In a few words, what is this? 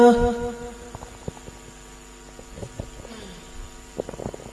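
call to prayer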